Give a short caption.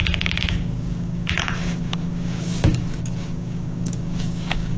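Typing on a Cykle7 custom mechanical keyboard with filmed, lubed Akko V3 Pro Creamy Black switches, a PC plate, full foam and PBT keycaps.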